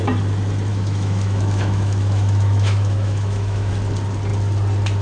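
Automatic coffee powder pouch packing machine running: a steady low hum with short sharp clicks about once a second.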